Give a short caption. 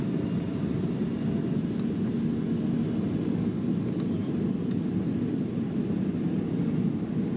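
Airliner cabin noise heard from a passenger seat.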